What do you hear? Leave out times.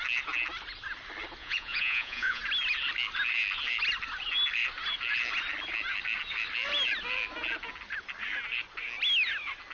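A large flock of wild ducks and geese calling, many short calls overlapping without a break.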